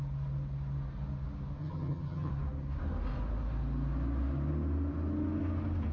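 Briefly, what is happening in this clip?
Dutch barge's diesel engine running at low speed.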